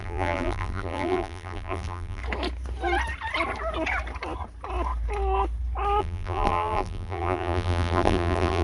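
Newborn Laika puppies squealing and crying in short, high, wavering calls, with one longer, steadier cry near the end. A steady low hum runs underneath.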